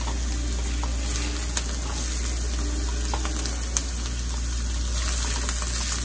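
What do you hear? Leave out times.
Diced onion sizzling as it sautés in olive oil and butter in a skillet, stirred with a silicone spatula. The frying hiss holds steady, broken by a few light knocks against the pan.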